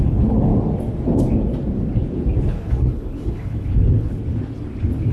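Heavy rain falling with thunder rumbling low throughout, swelling and easing every second or so.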